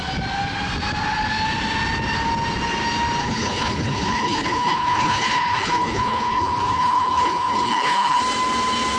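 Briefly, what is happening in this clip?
Airbus A321neo's twin turbofan engines spooling up to take-off power.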